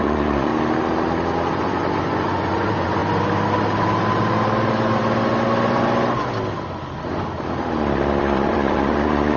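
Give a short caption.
Engine of a motor vehicle accelerating through its gears.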